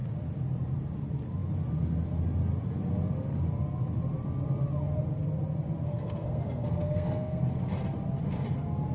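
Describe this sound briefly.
MAN 18.280 city bus under way.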